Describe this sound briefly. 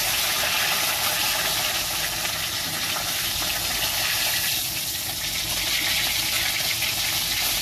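A piece of marinated fish frying in hot oil in a kadai.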